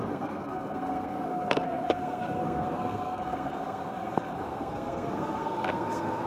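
Sur Ron electric dirt bike riding on gravel: a steady whine from its electric drive, rising a little in pitch near the end, over tyre noise on the gravel, with a few sharp clicks.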